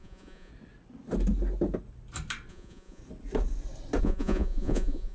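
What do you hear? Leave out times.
Handling noise.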